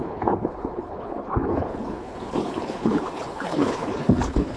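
Churning white water breaking over and around a sit-on-top kayak as it is paddled through surf, with repeated splashes and slaps of water against the hull and wind on the microphone. Muffled at first, turning brighter and hissier about one and a half seconds in.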